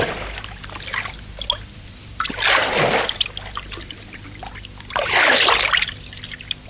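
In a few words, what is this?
water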